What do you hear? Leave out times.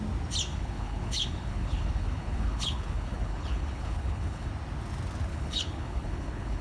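Small bird chirping.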